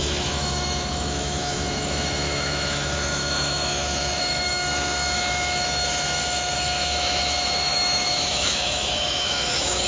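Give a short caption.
Table saw ripping a sheet of half-inch cabinet-grade plywood: the blade's steady whine.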